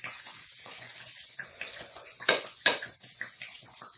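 Fricassé dough rolls deep-frying in a pan of hot oil, with a faint steady sizzle as oil is spooned over them to make the dough puff. A metal spoon clicks sharply against the pan twice, about two and a half seconds in.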